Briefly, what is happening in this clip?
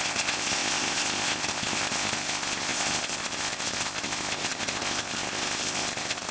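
Nico Class 1 ground fountain burning, a steady hiss of spraying sparks with a light crackle running through it.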